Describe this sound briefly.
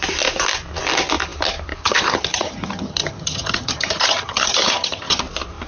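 Plastic wrapper of a bag of Cadbury Dairy Milk mini eggs crinkling and tearing as it is handled and opened, in repeated short bursts of rustle with brief pauses between.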